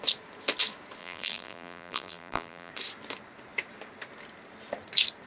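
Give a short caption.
Messy open-mouthed chewing and slurping of spaghetti in sauce: a string of short wet smacks and clicks at irregular intervals.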